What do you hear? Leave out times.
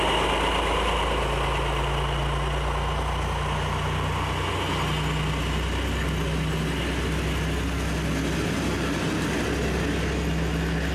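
MÁV M62 diesel locomotive's two-stroke V12 engine idling with a deep drone whose pitch shifts a little.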